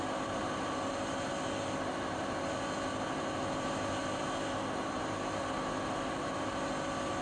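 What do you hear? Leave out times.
Siemens iQ300 front-loading washing machine on its spin cycle: the drum and iQdrive motor spin at a steady speed, giving an even hum with a held whine over a rushing noise.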